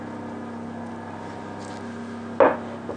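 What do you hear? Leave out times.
Small stone mortar with black peppercorns knocking on a wooden board.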